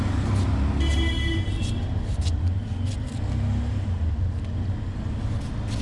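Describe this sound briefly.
Kitchen knife chopping an onion on a wooden cutting board.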